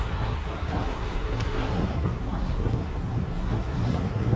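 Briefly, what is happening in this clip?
Steady wind rumble on the microphone of a moving bicycle, over road and traffic noise.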